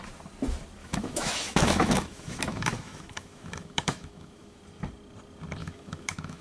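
Irregular clicks and knocks of a camera being handled and repositioned, with a short, louder rustle about one and a half seconds in.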